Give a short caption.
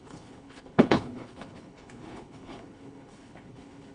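Desktop printer running as it prints on Avery sheets: a steady whirr with held tones and occasional ticks.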